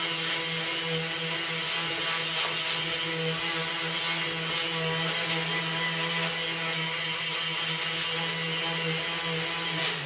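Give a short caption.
Small lightweight electric palm sander with a round stick-on sanding disc running at high speed against the fiberglass of a bow limb: a steady whine over a rasping hiss.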